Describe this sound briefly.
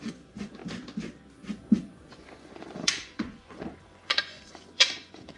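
Irregular clicks, taps and knocks of hand tools and small hardware being handled and set down on a boat's carpeted dash.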